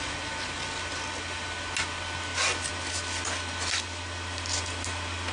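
Cardstock being folded and the crease pressed down with a bone folder: a few sharp taps and short scraping rustles of tool on paper, over a steady low hum.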